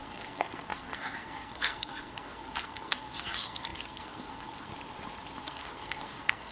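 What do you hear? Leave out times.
Chihuahua licking and nibbling cupcake frosting: faint, irregular wet smacks and clicks of its tongue and mouth.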